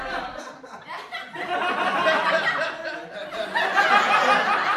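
Sitcom studio audience laughing, many voices together, swelling twice.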